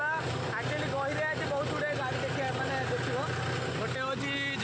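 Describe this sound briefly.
John Deere tractor's diesel engine running steadily with a continuous low drone, heard from on board the tractor.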